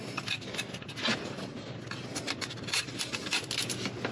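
Scattered light metallic clicks and scrapes as a thin metal exhaust gasket is worked by hand off the turbocharger outlet studs.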